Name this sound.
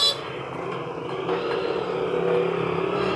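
engine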